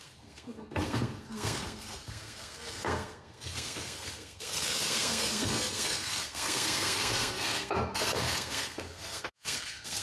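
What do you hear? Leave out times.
Cardboard box and packaging rubbing and rustling as a new pressure cooker is handled and lifted out, with occasional knocks and the crinkle of the plastic wrapping around its lid.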